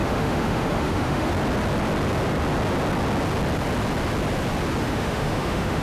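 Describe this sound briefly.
Steady, loud hiss of static on the FPV aircraft's analog video-link audio.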